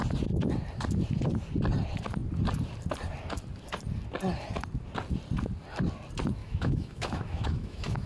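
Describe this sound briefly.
Handling noise on a phone microphone pressed against a shirt as the wearer moves: cloth rubbing and a dense run of small knocks, with louder low muffled thuds here and there.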